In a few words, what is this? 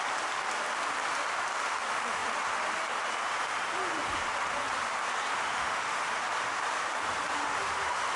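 applause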